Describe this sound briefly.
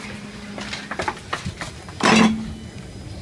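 A laptop being thrown out of an upstairs window.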